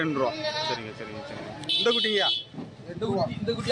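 Men's voices talking, with a goat bleating loudly once about two seconds in.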